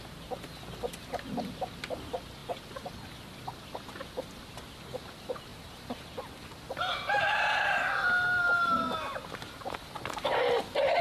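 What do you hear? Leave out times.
Dry straw in a chicken nest box rustling and crackling as a hand gropes through it for eggs.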